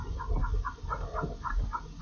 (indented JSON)
{
  "title": "Van Buren Trail, South Haven, Michigan, USA - Van Buren Trail",
  "date": "2021-07-23 15:32:00",
  "description": "Contact mic recording of welded wire fence.",
  "latitude": "42.39",
  "longitude": "-86.28",
  "altitude": "192",
  "timezone": "America/Detroit"
}